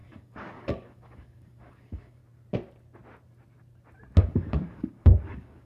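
Breathing, then a few loud thuds about a second apart in the second half: a person hitting a carpeted floor during bicycle-kick attempts.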